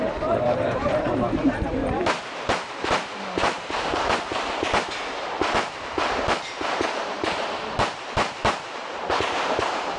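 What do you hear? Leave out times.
Handgun shots fired in strings during a practical shooting course of fire.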